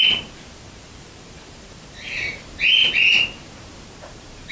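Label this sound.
flying-fox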